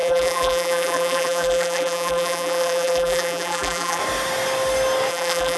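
Arnica Vira water-filter vacuum cleaner running steadily in dry-cleaning mode, its carpet-and-floor nozzle being pushed over a pile-free flat-weave rug. It is a steady rush of air with a constant whine over it.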